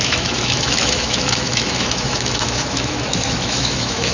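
Floured white fish frying in a pan of oil: a steady sizzle with many small pops and crackles of spattering oil, over a low steady hum.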